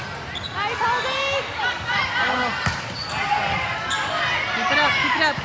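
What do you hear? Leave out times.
Volleyball rally on a wooden gym floor: sneakers squeaking in short chirps as players shift, a few sharp hits of the ball, and voices of players and spectators calling out in a large echoing hall.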